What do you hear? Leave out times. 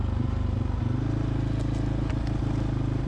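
ATV engine running while under way, its note stepping up and down several times as the throttle is worked.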